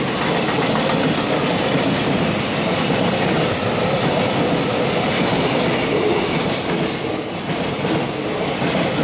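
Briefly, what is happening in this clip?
A long freight train of container wagons passing at speed: a steady, loud rumble of wheels on rail with the rhythmic clickety-clack of the wheels running over the rail joints.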